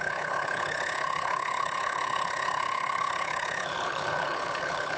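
Milling machine spindle turning a Forstner bit that is slowly boring a radiused cut into clear PVC pipe, a steady whine with a thin, high cutting tone whose pitch shifts slightly a couple of times.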